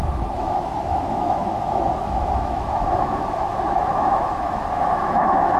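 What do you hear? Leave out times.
Wind rushing over a weather balloon payload's onboard camera, with faint wavering whistle-like tones.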